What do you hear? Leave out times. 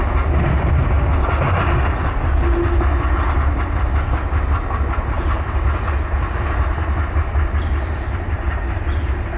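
Freight oil train's rumble and wheel clatter on the rails, fading slowly as the train moves away into the distance.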